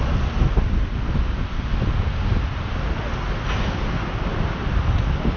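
Wind buffeting the microphone of a camera riding on a moving bicycle: a steady noise with a low, fluttering rumble.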